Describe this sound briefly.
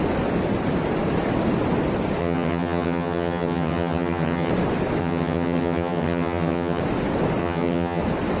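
Steady rush of fast-flowing river water at a weir: an even hiss that does not change.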